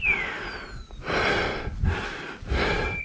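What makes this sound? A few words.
breathing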